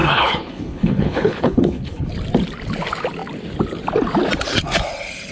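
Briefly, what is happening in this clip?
Knocks and scrapes on a fishing kayak as the angler moves about while playing a fish.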